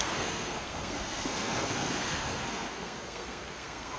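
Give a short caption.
Small waves breaking and washing up a sandy shore.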